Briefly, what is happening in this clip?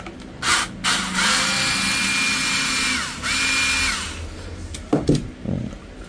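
Truper cordless electric screwdriver backing a screw out of a steam iron's plastic housing.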